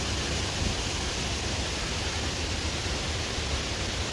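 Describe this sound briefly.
Waterfall rushing: a steady, unbroken noise of falling water with a deep rumble underneath.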